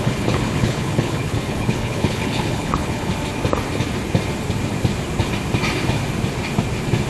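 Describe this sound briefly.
Moving express passenger train's coach wheels running on the rails, heard from the open coach doorway: a steady rushing noise with faint, scattered clicks.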